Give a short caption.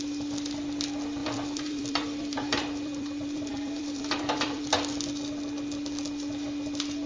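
Wooden spatula scraping and knocking against a nonstick tawa as a semolina pancake is worked loose and flipped.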